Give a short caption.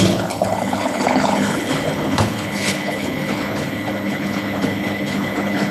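Miele front-loading washing machine in its wash cycle: the drum turning wet laundry, water sloshing over a steady motor hum.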